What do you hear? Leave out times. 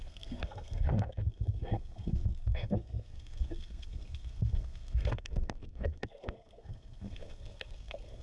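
Muffled underwater sound picked up by a camera in a waterproof housing held under water: a low rumble of moving water with frequent irregular clicks and knocks.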